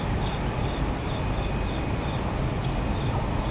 Birds sound, train runs through, Traffic sound, The plane flew through, Near the railroad tracks, Binaural recordings, Zoom H2n MS+XY